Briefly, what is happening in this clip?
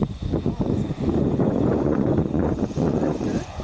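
Light single-engine propeller plane on its landing approach, its engine running throttled back as it descends and passes low over the grass strip, with an uneven, gusty rumble throughout.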